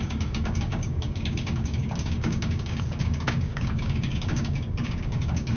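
Light, irregular clicking and rustling of plastic as a trading card is slid into a soft penny sleeve and then a rigid top loader, over a steady low hum.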